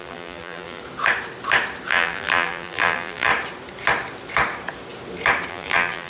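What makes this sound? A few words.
knife chopping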